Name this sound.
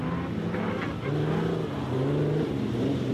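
race car engine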